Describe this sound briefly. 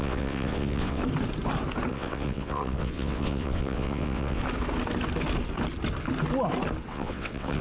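Mountain bike rolling fast down a loose dirt trail: a continuous rumble of tyres on dirt and gravel, full of small clicks and knocks from the bike rattling over the ground. The rider breathes hard and grunts briefly a few times.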